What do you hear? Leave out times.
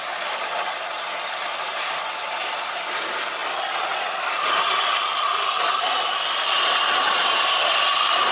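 Wet sandblasting gun run off a car-wash pressure washer, spraying sand and water against aluminium engine parts inside a steel blast box.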